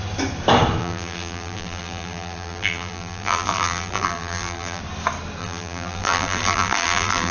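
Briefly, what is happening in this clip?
A metal spoon scraping yogurt out of a plastic yogurt cup into a ceramic bowl, with scattered clicks and taps of the spoon against the cup and bowl.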